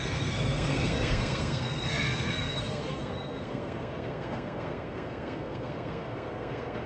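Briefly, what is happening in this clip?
Subway train running.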